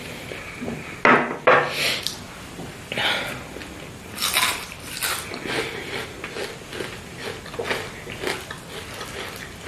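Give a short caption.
Two people eating with their hands: chewing and the handling of fried fish and banku on ceramic plates.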